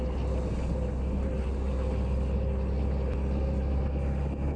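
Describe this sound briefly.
Engine and road noise of a moving vehicle, heard from on board: a steady low drone with a constant tone above it and a haze of rushing noise.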